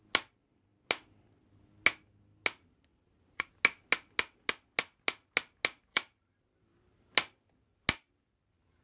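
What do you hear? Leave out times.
Sharp clicks of small flakes snapping off a stone edge under a copper-tipped pressure flaker as a stone drill is pressure-flaked. About twenty single clicks at an uneven pace.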